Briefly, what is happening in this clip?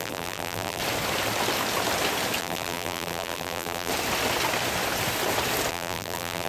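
Steady rain falling and pattering on surfaces during a thunderstorm, an even hiss.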